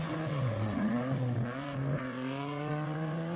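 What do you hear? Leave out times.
BMW E30 rally car's engine revving hard, its pitch rising and falling through gear changes as it passes close by on loose gravel.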